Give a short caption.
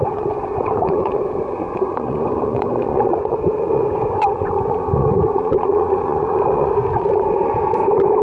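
Muffled underwater noise picked up through an action camera's waterproof housing: a steady rushing, gurgling water sound with scattered sharp clicks throughout.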